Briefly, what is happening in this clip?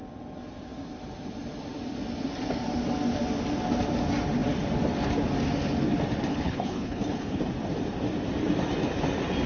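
A French SNCF electric locomotive and its train of passenger coaches rolling past.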